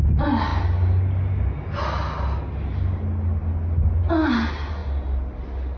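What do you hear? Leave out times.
A woman breathing hard under exertion during single-leg kettlebell deadlifts.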